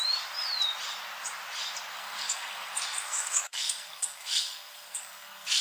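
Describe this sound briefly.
Songbirds calling: short, sharp, high chip notes and twitters at irregular intervals, including one brief rising-and-falling whistle.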